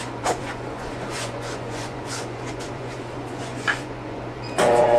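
A faint steady hum with a couple of soft knocks, then near the end a band saw's electric motor is switched on, starting suddenly and loudly with a whine that begins to climb as the blade spins up.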